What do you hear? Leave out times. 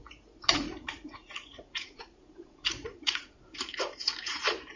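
A person chewing mouthfuls of rice and egg curry eaten by hand, close to the microphone: wet mouth clicks and smacks with some crunching, in bouts of denser chewing.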